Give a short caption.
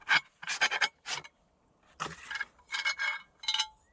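Cardboard packaging rubbing and scraping as it is handled.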